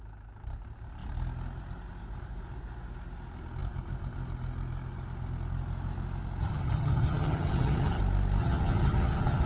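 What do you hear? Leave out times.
Diesel tractor engines running as tractors pull trolleys.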